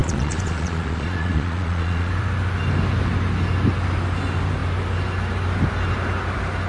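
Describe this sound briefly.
EMD FL9 diesel locomotive running with a steady low drone as it pulls its train slowly forward.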